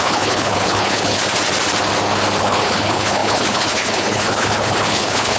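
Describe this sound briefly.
Gyroplane's engine and pusher propeller running steadily in flight: a constant low drone under a loud, even rush of air noise.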